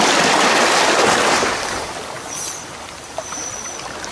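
A long, audible yogic exhale: a soft rushing breath out that fades away over about two seconds, followed by faint outdoor background hiss.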